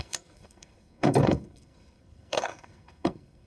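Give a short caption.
Metallic clatter from a 16-inch .357 Magnum carbine being handled just after a shot.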